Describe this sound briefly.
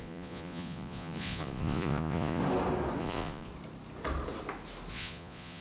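A wooden interior sliding door rolled open along its track.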